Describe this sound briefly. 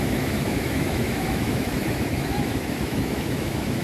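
A waterfall's water falling into a gorge with a steady, unbroken rush, strongest in the low range.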